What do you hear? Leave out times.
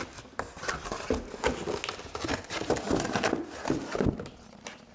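Cardboard packaging and plastic shrink wrap being handled: crinkling and scraping with scattered clicks and knocks.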